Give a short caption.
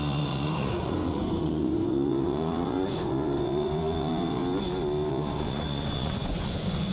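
Pit bike's small single-cylinder engine at racing speed, heard from on board the bike, its revs climbing and dropping back again and again as it accelerates and slows on the track.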